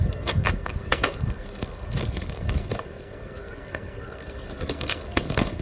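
Plastic parcel wrapping crackling and crinkling as it is handled and slit open with a snap-off utility knife, in irregular sharp crackles with a few dull handling knocks.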